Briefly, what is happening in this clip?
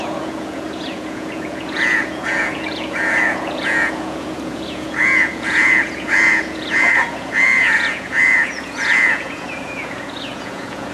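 Birds calling in the trees: small birds chirp throughout.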